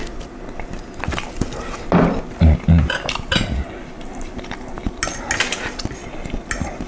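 Metal fork clinking and scraping against a plate of food, with a few dull knocks about two seconds in.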